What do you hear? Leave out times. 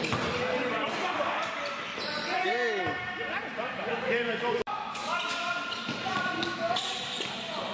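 Indoor basketball game sounds: the ball bouncing on the court and players' voices, echoing in a large gym.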